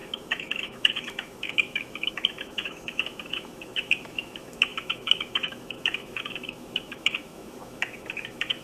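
Rapid, irregular computer-keyboard typing heard thin and tinny through a phone's speaker, from the customer service agent on the other end of the call, pausing briefly near the end before starting again.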